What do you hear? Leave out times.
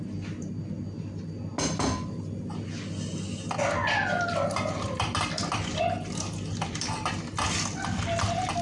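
Soaked tamarind pulp being squeezed and kneaded by gloved hands in a stainless-steel strainer: irregular wet squishing and scraping.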